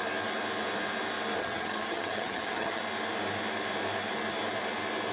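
KitchenAid stand mixer running steadily on speed 2, a motor whine over a steady whirr as its wire whisk beats egg whites and sugar into a creamy meringue.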